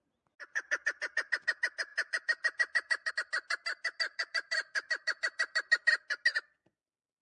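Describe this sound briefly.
Chukar partridge calling.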